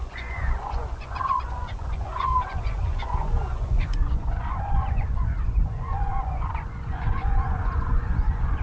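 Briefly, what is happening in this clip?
A large flock of common cranes and geese calling over one another: many short, overlapping trumpeting and honking calls.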